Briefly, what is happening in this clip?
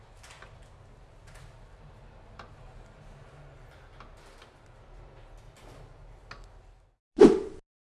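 A Ducati 750 Super Sport bevel-drive engine's gear train is turned over by hand, giving light clicks and a few soft knocks of the gears and handling over a steady low hum; the gears mesh smoothly with no backlash.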